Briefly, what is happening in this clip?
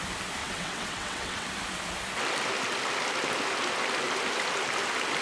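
Thermal spring water running and splashing over rocks and down a small waterfall, a steady rush.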